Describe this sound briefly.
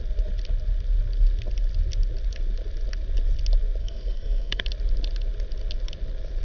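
Underwater sound recorded through a camera: a steady low rumble of water moving against the camera, with scattered sharp crackling clicks from the reef.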